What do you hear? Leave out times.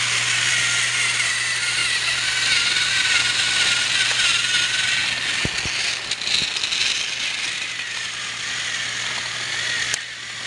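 Battery-operated Thomas TrackMaster toy train running steadily along its plastic track, its small gear motor and wheels making a continuous mechanical whir.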